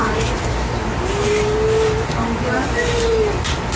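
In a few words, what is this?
voice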